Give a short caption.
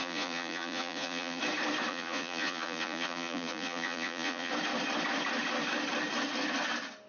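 A turning gouge cutting into a large wooden bowl spinning on a Oneway 2436 lathe, a steady cutting noise over the machine's hum.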